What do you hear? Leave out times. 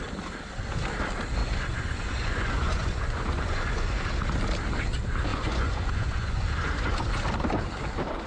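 Mountain bike running fast down a dirt trail: a steady rush of wind on the microphone over knobby tyres rolling on dirt, with many short knocks and rattles as the bike hits bumps.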